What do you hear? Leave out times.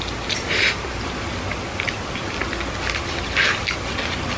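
Eating chicken wings: chewing and biting, with short sharp smacks and clicks scattered throughout as the meat is pulled from the bone.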